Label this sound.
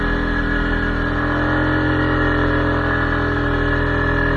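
ATV engine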